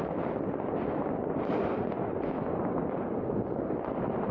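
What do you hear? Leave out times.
Many fireworks and rockets going off at once across a city: a continuous din of overlapping bangs and crackles.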